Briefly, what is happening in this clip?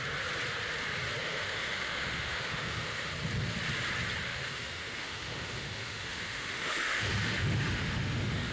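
Heavy rain with rolling thunder, the storm growing louder.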